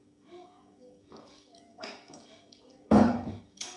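A man drinking a thick green drink from a plastic shaker bottle, with a few soft gulps. About three seconds in comes a sharp knock as the bottle is set down on a wooden table.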